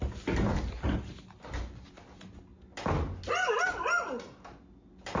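A dog barking in a quick run of high, wavering barks about two and a half seconds in. Before it come a few thumps of footsteps on wooden stairs, and there is one more thump near the end.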